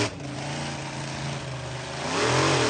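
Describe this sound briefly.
Monster truck engine revving hard in repeated bursts, its pitch climbing and dropping with each blip of the throttle.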